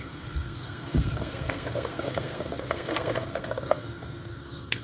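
Caramel-coated popcorn in a cast-iron pot crackling and rustling over a steady hiss, with a soft knock about a second in; the ticks are densest in the middle and thin out near the end.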